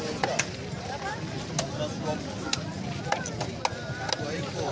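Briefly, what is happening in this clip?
Machete chopping fish on a wooden chopping block: a series of sharp knocks at irregular intervals as the blade cuts through flesh and bone.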